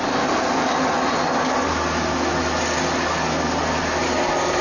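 Restored Hitachi CV50-D upright vacuum cleaner running, its motor and fan giving a steady rush of air over an even hum; a deeper hum joins about two seconds in. It sounds really quite good.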